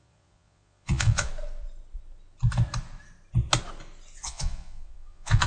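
Sharp clicks from a computer mouse and keyboard in small quick groups, about one group a second, starting about a second in, each with a dull thud.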